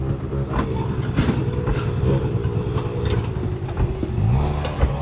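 A motor vehicle engine running close by, revving up with a rising pitch about four and a half seconds in. Scattered sharp knocks are heard over it.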